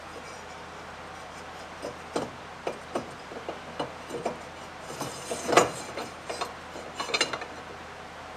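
Metal Minn Kota Talon mounting bracket knocking and clinking against the jack plate as it is fitted by hand. Scattered light knocks start about two seconds in, the loudest a little past the middle, over a steady low hum.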